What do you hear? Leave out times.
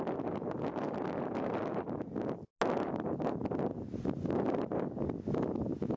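Wind buffeting the microphone.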